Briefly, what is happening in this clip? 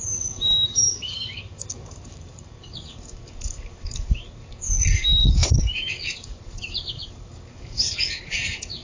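Several wild birds chirping and singing in short high calls and trills.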